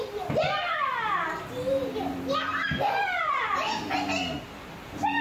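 Children's excited, wordless voices: high squeals and shouts during play, several of them sliding down in pitch, in bursts about half a second in, around two and a half seconds in and near the end.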